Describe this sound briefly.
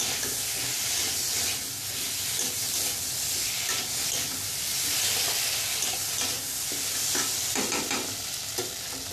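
Spice paste and fried potato and green banana pieces sizzling in oil in an aluminium kadai while a metal spatula stirs and scrapes them, clicking against the pan over and over. The masala is being sautéed down (koshano) before water goes in.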